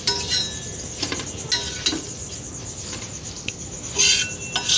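Metal spatula scraping and clicking against a tawa as toasted bread slices are lifted off it, in short irregular scrapes, with a louder run of scraping about four seconds in.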